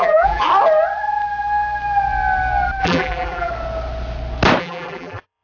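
Two short yelps, then one long dog-like howl that falls slowly in pitch, with two sharp clicks partway through.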